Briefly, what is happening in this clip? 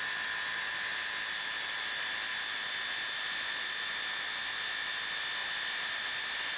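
Cordless rotary hammer drilling into concrete with a masonry bit.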